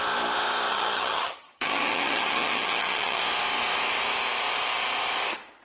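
Milwaukee Fuel cordless jigsaw running steadily as it cuts a laminate floor plank, a quiet buzzing drone. It drops out for a moment a little under one and a half seconds in and stops shortly before the end.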